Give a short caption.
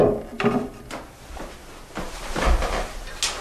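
Metal fly reels and a fly rod being handled and moved on a wooden tabletop: a series of knocks, bumps and small clatters.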